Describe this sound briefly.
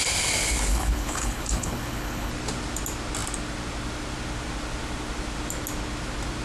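Scattered sharp clicks of a computer mouse, some in quick pairs.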